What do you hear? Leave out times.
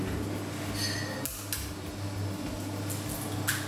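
Kitchen clatter while cooking: a few knocks and a brief clink of utensils against dishes, over a steady low hum.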